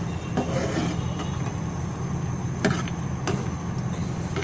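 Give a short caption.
A spoon stirring milk in an aluminium pot, scraping and clicking against the metal in an irregular rhythm.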